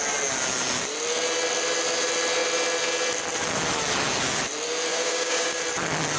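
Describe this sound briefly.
Cordless angle grinder with a thin cut-off disc cutting through the metal shaft of a hand-cranked meat mincer: a steady motor whine over harsh grinding.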